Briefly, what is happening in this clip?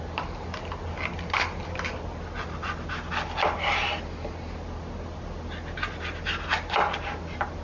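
Chef's knife slicing through red bell pepper and green chili peppers and knocking on a wooden cutting board, in irregular cuts.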